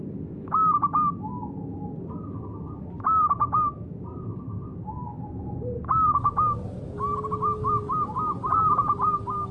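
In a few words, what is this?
zebra dove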